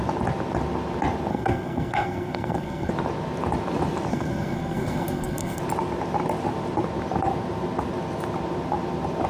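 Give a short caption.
Dog nibbling and chewing at a blanket: quiet, irregular clicks and smacks of teeth and mouth.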